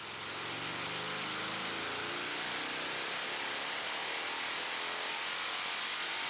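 A 1999 Harley-Davidson Dyna Glide's V-twin engine does a full-throttle dyno pull through open drag pipes. It is loud, and its pitch rises as the revs climb. On this pull the engine loses mid-range torque and starts to misfire: 'drag pipe sag', a typical problem with drag pipes.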